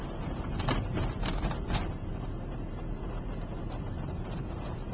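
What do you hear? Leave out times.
Car driving along a road, heard from inside the cabin: steady engine and tyre noise with a light wind rumble.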